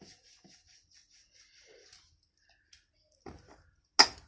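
Mostly quiet with faint light ticks. About three seconds in, a wooden rolling pin works roti dough on a wooden board, and near the end there is one sharp, loud knock.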